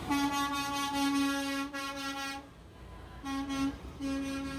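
Semi-truck hauler's air horn blowing three steady blasts: one long blast of about two seconds, a short toot, then another blast near the end, over the low rumble of the passing truck.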